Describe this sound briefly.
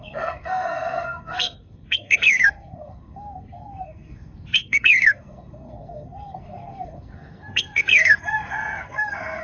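Red-whiskered bulbul calling.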